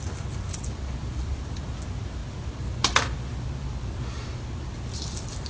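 Shell of a hardboiled egg being peeled by hand: faint crackling clicks as bits of shell break away, with a pair of sharper cracks a little over two and a half seconds in, over a low steady hum.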